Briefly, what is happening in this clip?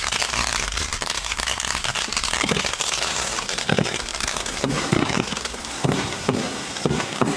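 Firework battery firing.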